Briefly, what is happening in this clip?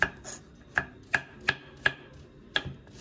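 Kitchen knife chopping raw pumpkin into cubes on a wooden cutting board.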